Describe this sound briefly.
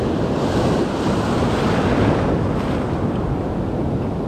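Surf breaking and washing up over a shallow sandy beach in a steady rush of foaming water, with wind on the microphone.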